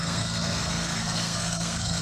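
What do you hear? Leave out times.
Outdoor ambience: a steady low motor-like hum of several held pitches.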